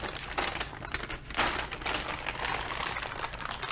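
Anti-static plastic bag crinkling and rustling as a graphics card is pulled out of it by gloved hands, with a sharper crackle about one and a half seconds in.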